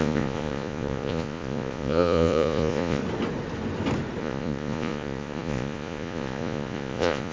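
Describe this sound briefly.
Toyota truck driving slowly over a rough dirt track, heard from inside the cab.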